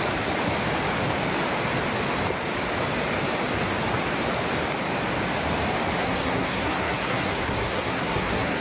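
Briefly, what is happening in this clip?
Steady, loud rush of a rainforest creek and waterfall, water pouring over rocks.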